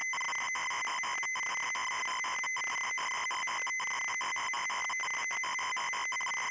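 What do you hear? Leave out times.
ZX Spectrum cassette loading sound.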